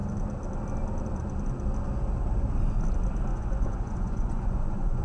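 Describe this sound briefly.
Car engine and road noise heard from inside the cabin as the car drives through city traffic, a steady low rumble.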